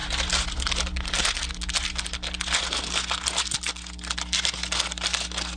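Thin plastic candy bag crinkling and crackling as it is handled, with a dense, irregular patter of small crackles.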